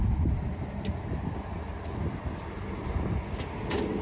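Engine running with a low, steady rumble, wind on the microphone and a few clicks and knocks; near the end a steady hum joins in.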